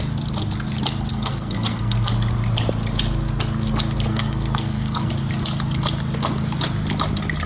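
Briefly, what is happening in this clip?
German Shepherd lapping frothed milk from a small ceramic bowl: a fast, continuous run of wet licks and tongue clicks against the bowl, over a low steady hum.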